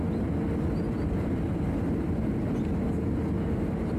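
Steady cabin noise of an Airbus A320 on final approach with flaps extended, heard from inside over the wing: a low, even rumble of the turbofan engines and rushing air, with a faint steady tone above it.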